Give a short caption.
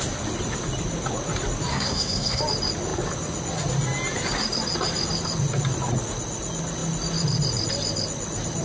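Crickets chirping at night.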